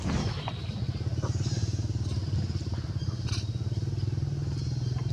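A sharp knock right at the start, then the low, steady hum of an engine running nearby, with a brief high chirp in the middle.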